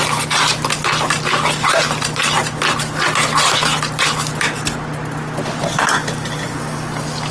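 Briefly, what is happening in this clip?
A metal spoon scraping and clinking against a stainless steel saucepan as thick mashed potatoes are stirred and beaten, in quick repeated strokes.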